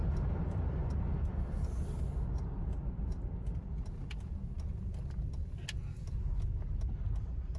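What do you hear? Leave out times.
2004 Toyota Tacoma's 2.7-litre four-cylinder engine and road noise heard from inside the cab.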